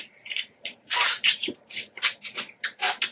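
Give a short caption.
Wet mouth sounds of a person eating juicy yellow mango.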